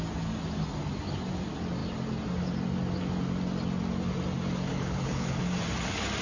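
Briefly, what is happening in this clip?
Street traffic on a rain-wet road: a steady hiss of tyres on wet pavement with a low engine hum from passing cars.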